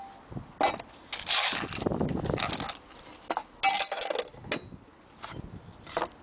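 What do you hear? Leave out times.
Irregular handling noise: sharp clicks and knocks mixed with scraping, rustling stretches, as an antique sewing machine's metal parts and its paper manuals are handled.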